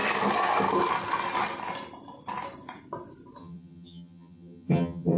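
Soaked kidney beans tipped by hand from a steel bowl into a pressure cooker, a rush of noise that fades out over about two seconds. A few light clicks follow, then two sharp knocks near the end.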